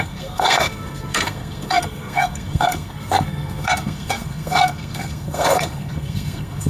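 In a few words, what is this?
spoon in pan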